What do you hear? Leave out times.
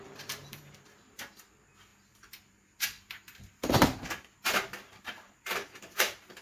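Aluminium panel strips knocking and clattering against each other and the aluminium cabinet frame as they are handled and fitted into place: a string of sharp, uneven knocks.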